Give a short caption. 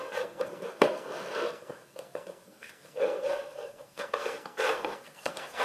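A dog pushing, mouthing and dropping a small plastic tray on a wooden floor: repeated clatters, knocks and scrapes in bursts, with short pauses.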